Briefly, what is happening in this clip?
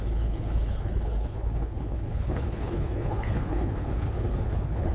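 Sailboat's inboard diesel engine running steadily while motoring, with wind buffeting the microphone.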